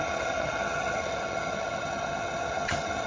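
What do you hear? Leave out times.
Bemato BMT-1545-AH surface grinder running, a steady hum with several steady tones from its motors.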